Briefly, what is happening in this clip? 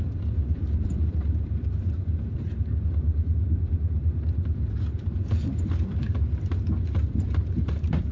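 A steady low rumble.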